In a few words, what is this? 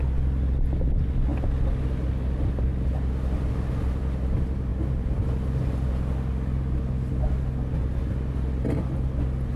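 boat engine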